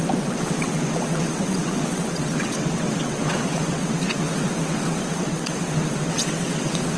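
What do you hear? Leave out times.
Kayak moving on still water: faint paddle splashes and drips with a few light knocks on the hull.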